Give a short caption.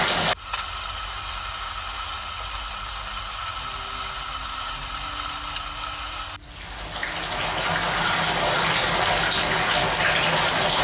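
Bathtub faucet running, a steady gush of water pouring into the tub.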